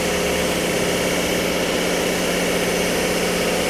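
Paint spray gun spraying: a steady hiss of compressed air over the even hum of a running motor in a spray-painting workshop.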